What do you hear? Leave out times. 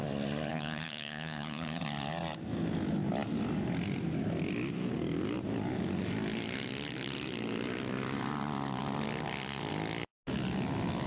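Racing quad (ATV) engines revving hard and backing off as they go round a motocross track, the pitch rising and falling again and again, with more than one engine overlapping.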